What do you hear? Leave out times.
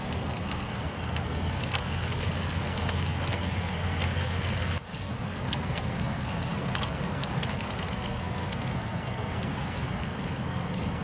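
Steady rain with scattered sharp drop ticks over a low steady hum.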